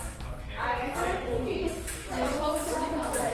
Robertson Gymnasium, Isla Vista, CA, USA - UCSB Fencing Practice
Recorded with a Zoom H4N recorder. UCSB Fencing practice on the upper floor of Robertson Gymnasium. Focus on Sabre fencing.